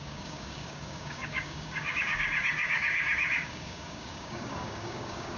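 A bird calling: one fast, chattering run of about a dozen harsh notes, starting about two seconds in and lasting under two seconds.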